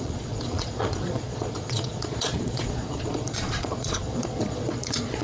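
A person chewing a soft chocolate-coated, marshmallow-filled donut: wet mouth smacks and clicks at irregular intervals.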